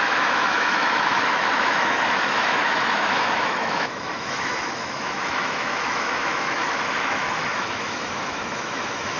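Bernzomatic TS8000 torch fitted with a Searzall head, burning with a loud, steady rushing hiss of gas flame through the glowing mesh screens. The sound dips slightly about four seconds in.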